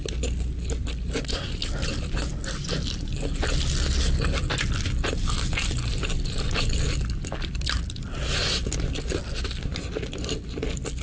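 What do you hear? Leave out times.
Close-miked eating: crunchy chewing and biting.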